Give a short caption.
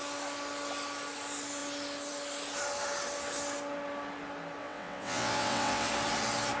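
Compressed-air paint spray gun hissing steadily as it sprays metallic automotive basecoat.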